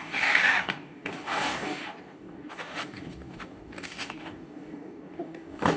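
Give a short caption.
Preparing a whole pomegranate on a plastic cutting board: scattered knocks, clicks and scrapes of a knife, the fruit and hands against the board.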